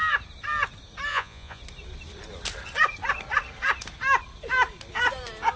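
An animal calling repeatedly: short pitched notes that rise and fall, several a second in uneven bursts, over a low steady rumble.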